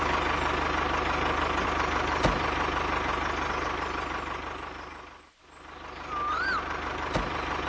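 Steady vehicle engine running with a fast, fine rattle. It fades almost away about five and a half seconds in, then comes back, with a couple of short chirps near the end.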